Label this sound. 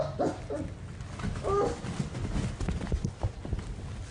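puppy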